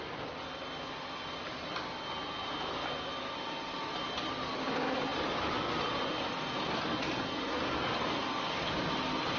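Makita DVC560 twin-18V cordless upright vacuum cleaner running steadily, its motor and rotating brush roll going as it is pushed across a hard floor. There are a few short clicks, and it gets a little louder about halfway through.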